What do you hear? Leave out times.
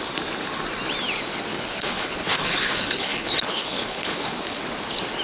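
Small wood campfire crackling with scattered sharp pops.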